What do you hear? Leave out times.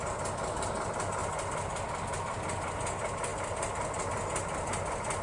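Diesel engine of a Hira combine harvester running steadily at idle.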